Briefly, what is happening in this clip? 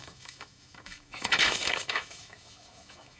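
A few short knocks and clicks of handling at a computer desk.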